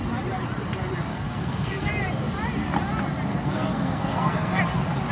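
Indistinct voices of people talking and calling out, over a steady low hum.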